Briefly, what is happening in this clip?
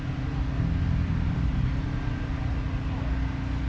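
Open-air background of indistinct voices over a low rumble.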